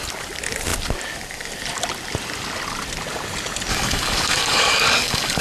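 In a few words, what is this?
throat clearing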